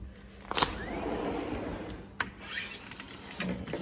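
A door onto a deck is unlatched and opened: a sharp click a little under a second in, a rushing, scraping sound for about a second and a half, a second sharp click, then softer scrapes and knocks.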